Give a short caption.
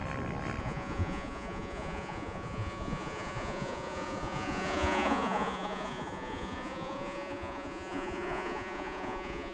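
Nitro RC helicopter (Align T-Rex 700N with a YS 91 SR-X glow engine) flying manoeuvres: engine and rotor whine rising and falling in pitch as it works through the air.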